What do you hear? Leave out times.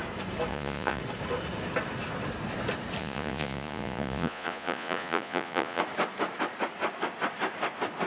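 Steam-hauled goods train on the move: a heavy rumble with scattered clicks.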